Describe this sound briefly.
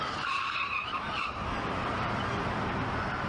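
Car tyres skidding and squealing in drawn-out wavering squeals over a steady rush of vehicle and road noise.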